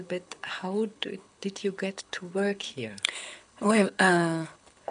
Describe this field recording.
These recordings picture a visit to the audio archives of the Zambia National Broadcasting Corporation ZNBC. Mrs. Namunkolo Lungu from the audio and visual sales office introduces the ZNBC project of documenting the annual traditional ceremonies in all the provinces of the country, which has been running over 15 years. She talks about her work between the archive, the broadcasters, outreach and sales, describes some of the ceremonies, and adds from her personal cultural practices and experiences. The entire playlist of recordings from ZNBC audio archives can be found at: